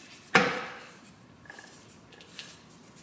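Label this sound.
transmission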